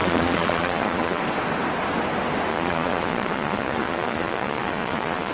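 Rushing river water, a steady, even rush that grows gradually quieter.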